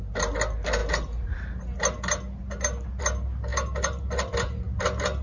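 Woodland Mills hand winch being cranked, its ratchet pawl clicking at about four clicks a second, unevenly and often in pairs, as it hauls a log up the loading ramps.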